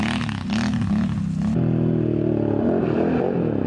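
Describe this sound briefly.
Can-Am Renegade 1000 rally quad's V-twin engine revving up and down hard, its pitch rising and falling again and again as it rides over rough sandy ground.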